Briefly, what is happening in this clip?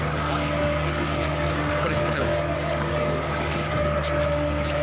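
A vehicle engine idling with a steady, even hum.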